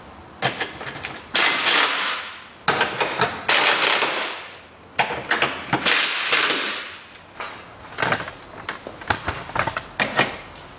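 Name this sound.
ratchet wrench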